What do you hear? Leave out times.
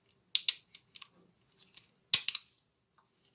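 Irregular clicks, scrapes and light rattles of plastic and metal parts as the switch assembly and wiring of a Bosch GWS 7-125 angle grinder are worked out of its housing by hand. A few louder sharp clicks stand out.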